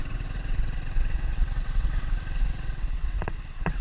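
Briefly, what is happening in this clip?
Motorbike engine running steadily at riding speed on a rough gravel dirt road.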